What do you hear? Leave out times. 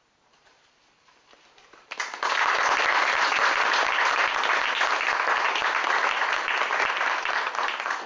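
Audience applauding.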